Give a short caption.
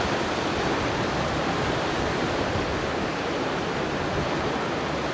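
Ocean surf surging and washing through a narrow channel between rocks.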